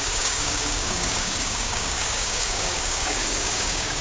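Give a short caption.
Steady, even rushing hiss of pool water picked up by a submerged camera.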